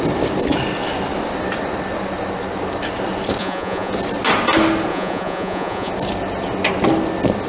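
Steel tire chain links clinking and jangling against each other as a chain is pulled around a tractor's rear tire and fastened. The clinks come in scattered bursts, the loudest about halfway through, over a faint steady hum.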